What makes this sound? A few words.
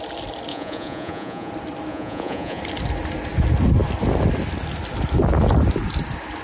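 shower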